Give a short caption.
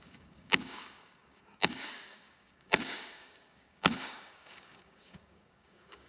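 Axe blows driving a felling wedge into the back cut of a tree.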